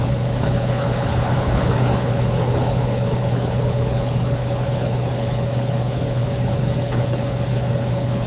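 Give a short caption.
On-board sound of a JR East 205 series electric commuter train.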